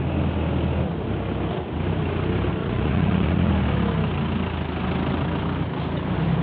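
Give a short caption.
A Sonalika tractor's diesel engine is working under load as it pulls a fully loaded trolley through deep mud.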